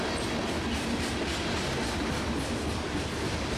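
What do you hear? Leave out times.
Covered hopper cars of a freight grain train rolling past close by: a steady rumble of steel wheels on rail, with repeated clickety-clack as the wheels cross rail joints.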